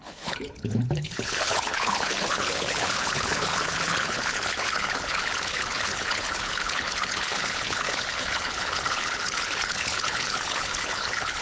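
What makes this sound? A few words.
water trough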